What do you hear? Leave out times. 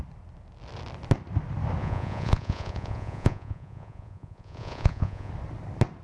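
Aerial fireworks display.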